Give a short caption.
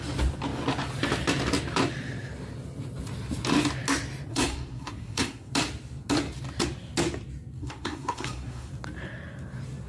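An irregular run of sharp clicks and knocks from small hard objects being handled or tapped.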